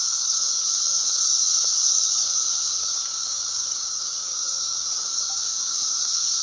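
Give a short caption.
Dense chorus of 17-year periodical cicadas: a steady, high-pitched buzz with a lower drone beneath it, slowly swelling and easing.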